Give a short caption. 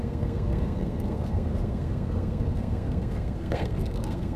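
Low steady rumble of wind on the microphone, with a few faint clicks and knocks of fishing tackle being handled in a kayak.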